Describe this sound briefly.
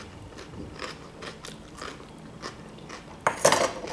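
Close-miked chewing and mouth sounds: a string of soft wet clicks as a mouthful of food is chewed.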